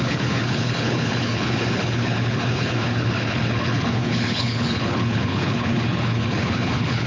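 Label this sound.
freight train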